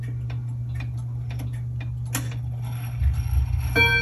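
Portuguese Reguladora dual-chime wall clock ticking, with clicks from other clocks around it. About three seconds in, a low rumble rises, and just before the end the first ringing note of its chime sounds.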